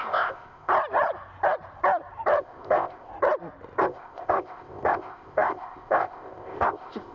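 White shepherd dog barking repeatedly at about two barks a second at a helper holding a bite sleeve. This is protection-sport bark training: the dog barks to win the sleeve.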